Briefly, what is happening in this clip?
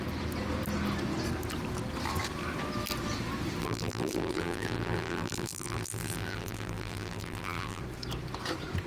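Raw whole shrimp being handled and peeled in a metal bowl of water: scattered sharp clicks of shell and small splashes. Birds call in the background.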